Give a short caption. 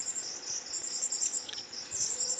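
Insects chirping in high-pitched, rapidly pulsed trills that repeat in an even rhythm.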